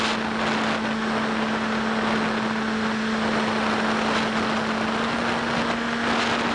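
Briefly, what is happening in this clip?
Electric motor and pusher propeller of a SkyHunter FPV plane droning at one steady pitch, with wind rushing over the onboard camera.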